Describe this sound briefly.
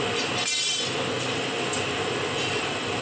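Electric scroll-bending machine running, its motor and gearbox turning the bending die as a square steel bar is curled into a scroll: a steady grinding mechanical noise.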